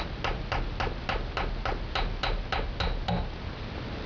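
A mallet tapping a steel pin punch about a dozen times at an even pace, three to four taps a second, driving a pin out of a Springfield 1911 pistol frame.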